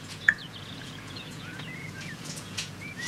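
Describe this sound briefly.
Small birds chirping throughout.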